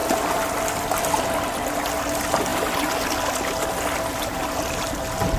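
River water rushing and splashing along the hull of a moving boat, a steady wash with a few small sharper splashes, over a faint steady tone.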